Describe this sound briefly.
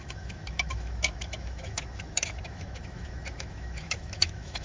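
Steel hand tools clicking and clinking as an open-end spanner turns a puller on the pilot needle bearing of a VW 2.0 TDI dual-mass flywheel.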